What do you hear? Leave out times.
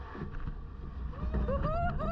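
Log flume boat riding the ride's mechanism with a steady, loud clattering and hum.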